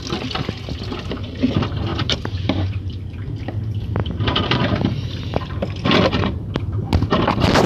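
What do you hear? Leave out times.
Coolant splashing and trickling from a disconnected radiator hose, mixed with clicks and knocks of hoses and plastic parts being handled.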